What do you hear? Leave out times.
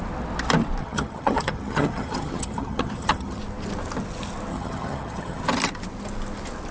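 Scattered clicks and knocks from a car door trim panel and wiring being handled and test-fitted against the door, over steady background noise.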